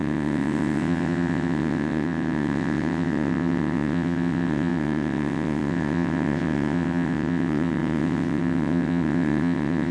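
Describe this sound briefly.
A vessel's diesel engine running steadily at constant speed: a low drone made of several steady tones.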